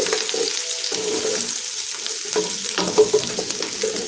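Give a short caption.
Beef, onions, green pepper and celery sizzling as they fry in an aluminium pot, stirred with a wooden spoon that scrapes and knocks against the pot many times.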